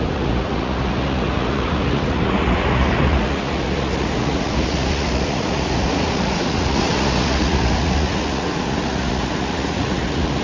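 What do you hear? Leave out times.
Steady rush of a flowing river with wind buffeting the microphone.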